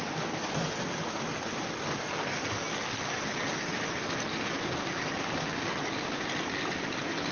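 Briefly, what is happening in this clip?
Electric model trains running on metal track: a steady running noise of wheels and motors.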